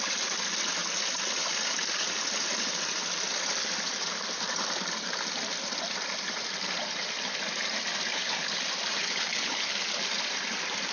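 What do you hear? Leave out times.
Water from a rock-garden fountain splashing and trickling over stone into a shallow pool.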